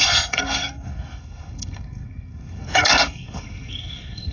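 Metal utensils clinking and scraping against a cast-iron dutch oven and a plate: a clatter at the start lasting nearly a second with a brief ring after it, and a second shorter clatter about three seconds in.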